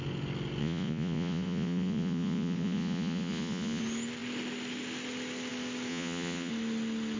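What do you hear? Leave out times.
John Deere 8410 pulling tractor's diesel engine running at full load, its note wavering.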